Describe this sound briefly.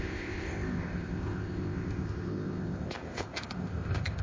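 Heavy truck cab door being opened.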